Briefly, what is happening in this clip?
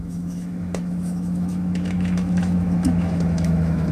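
Reformed gym chalk being crushed, with dry crackling and crumbling clicks throughout.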